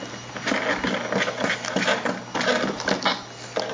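Hands-on handling noise: packing paper rustling and crinkling, with irregular clicks and light clatter of metal mount parts being set on a projector's casing.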